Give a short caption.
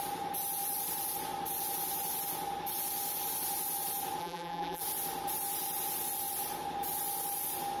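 Air compressor running steadily to feed a paint spray gun: a constant mechanical hum with a high whine over a hiss of air.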